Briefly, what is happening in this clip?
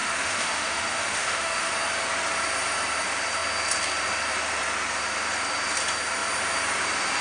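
Dyson Light Ball upright vacuum cleaner running and being pushed over a rug: a steady whine over a rush of air.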